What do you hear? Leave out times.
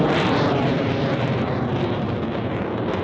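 Loud jet noise from an RCAF CF-18 Hornet's twin General Electric F404 turbofans as the fighter pulls up and passes.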